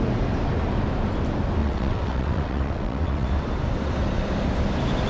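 Heavy diesel semi-trucks passing close by: a Kenworth's lumber-loaded B-train trailers roll past with tyre and trailer rumble over a steady low engine drone, and a second semi-truck approaches.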